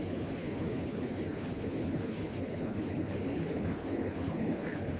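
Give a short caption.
River swollen by heavy rain rushing through turbulent rapids and pouring over a low weir: a steady, loud rush of water.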